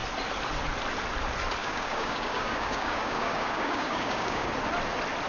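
Steady outdoor ambience: an even wash of noise with faint, distant voices of people around. One short sharp click comes near the end.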